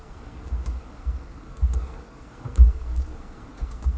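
Sparse computer keyboard key clicks, a few scattered keystrokes, with several dull low thumps.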